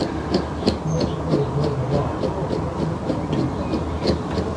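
Grooming brush stroked quickly through a toy poodle's curly coat in line brushing: faint, short brushing ticks at about three strokes a second.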